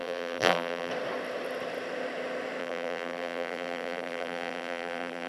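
Loader's diesel engine running steadily, a constant hum over a hiss of noise, with one short knock a little under a second in.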